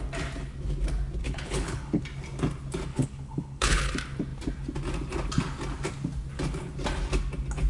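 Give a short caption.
Hands handling Play-Doh and a plastic mold: irregular small clicks, taps and knocks of plastic, with a few louder knocks, over a steady low hum.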